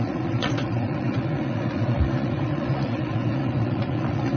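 Steady low mechanical hum, like a kitchen fan or motor running, with a few light clicks. The clicks near the end come from a wire whisk touching the pot.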